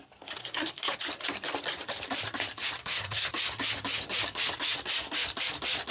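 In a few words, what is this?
spray bottle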